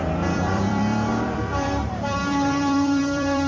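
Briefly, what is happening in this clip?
Semi-truck air horns blowing long held blasts, several sounding together at times, over the low rumble of diesel engines pulling past.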